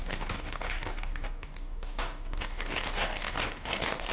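Plastic instant-noodle packet crinkling as it is handled and opened, in a run of short crackles with a louder burst near the end.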